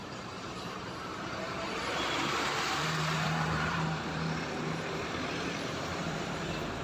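Large intercity buses pulling past at close range: engine and tyre noise swells to its loudest about two and a half seconds in, with a steady low engine hum, then settles into a level rumble.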